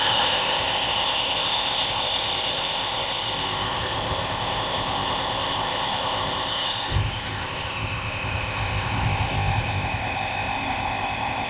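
Vacuum pump of a maple sap tubing system running, a loud steady machine hum. About halfway through, its low drone deepens.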